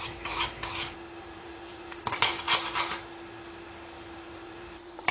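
Metal spoon stirring and scraping thick, starch-thickened strawberry sauce against a stainless steel saucepan. There is a quick run of strokes at the start, a few more around two and a half seconds in, and a single clink of the spoon near the end.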